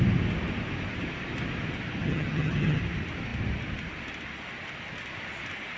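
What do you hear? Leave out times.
Thunderstorm.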